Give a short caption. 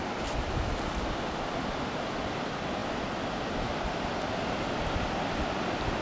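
Steady rushing outdoor noise of wind and distant flowing water.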